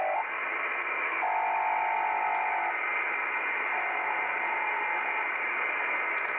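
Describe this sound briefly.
Shortwave communications receiver in upper sideband, tuned across the 12 MHz maritime utility band.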